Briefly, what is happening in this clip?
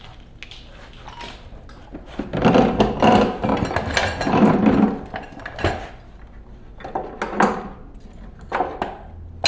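An engine wiring harness being handled and pushed into place against a bare engine and transmission.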